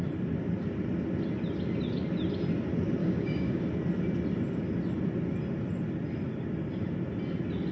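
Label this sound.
wind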